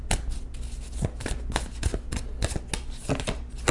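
A tarot deck being shuffled by hand: an irregular run of many crisp card flicks and snaps.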